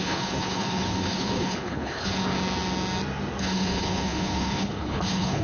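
Homemade 1000 W analog transistor inverter of an electric fish-shocking machine, with its transformer, humming steadily while it lights a tube lamp under load. The hum cuts out briefly about three times.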